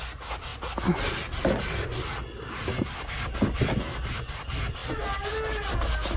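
Damp Mr. Clean Magic Eraser scrubbing scuff marks off a door in quick back-and-forth strokes, about four a second, with a brief pause about two and a half seconds in.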